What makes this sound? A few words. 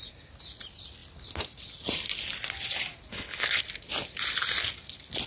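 footsteps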